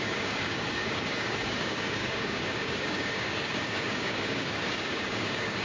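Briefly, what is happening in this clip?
Factory machinery running steadily: a loud constant mechanical noise with two steady tones.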